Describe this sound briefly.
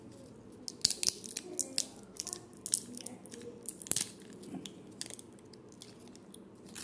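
Plastic jelly cup and its paper-foil lid being picked at and peeled back by fingers.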